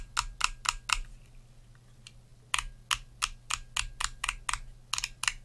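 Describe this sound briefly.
Resin artisan keycap on a black switch in a small switch tester, flicked over and over with a finger.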